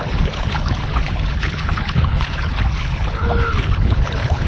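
Water splashing and slapping against the hull of a canoe under way, with many short splashes over a steady low wind rumble on the microphone.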